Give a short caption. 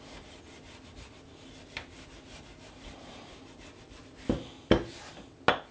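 Wooden rolling pin rolling out a round of dough on a countertop.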